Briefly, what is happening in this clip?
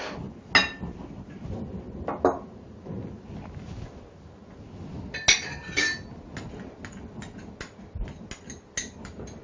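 A metal spoon clinking and tapping against glass and ceramic dishes while minced meat and garlic are scraped into a glass mixing bowl, in several bunches of sharp, ringing clinks.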